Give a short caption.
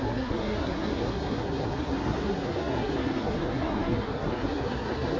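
Waves breaking and washing up the shore in a steady rush, with wind buffeting the microphone.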